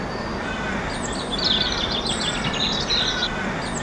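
Small birds chirping and twittering over a steady outdoor background hiss, the chirping growing busier about one and a half seconds in.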